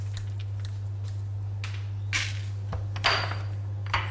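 Mixed lentils dropped by hand onto the bottom of an empty cardboard pizza box: a few short, light rattles, the loudest about three seconds in, over a steady low hum.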